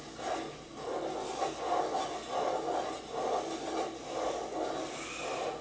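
Wooden spoon stirring butter-sugar toffee mixture in a non-stick pot, scraping and sloshing in repeated strokes, about two to three a second.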